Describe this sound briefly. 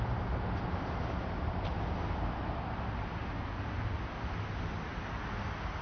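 Steady rush of highway traffic, a continuous drone of passing vehicles with a low hum beneath it.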